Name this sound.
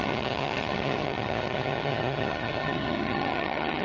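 passenger train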